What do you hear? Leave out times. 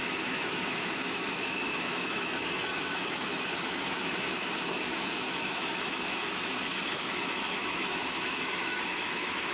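Large vertical band sawmill running.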